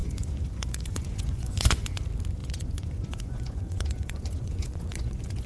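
Small brushwood fire crackling in a little stove: frequent sharp pops and snaps, with a louder pop at the start and another about one and a half seconds in, over a steady low rumble.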